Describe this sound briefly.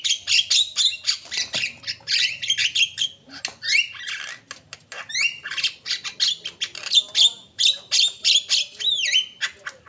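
Javan myna singing.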